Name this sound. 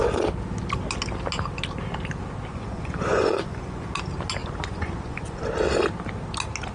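soup slurping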